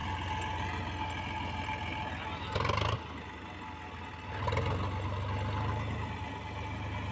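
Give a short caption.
Tractor diesel engine running steadily with the tractor bogged down in mud.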